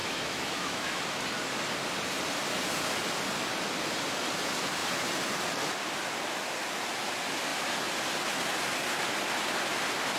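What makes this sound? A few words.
ocean waves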